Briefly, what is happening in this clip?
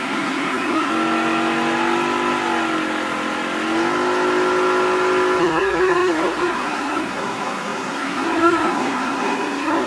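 Motorboat engine under load towing a tube.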